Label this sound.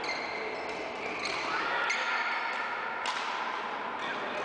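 badminton racket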